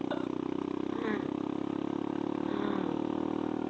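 Kawasaki D-Tracker 150 SE's single-cylinder four-stroke engine running steadily under load on a steep uphill climb, its pitch dropping slightly near the end.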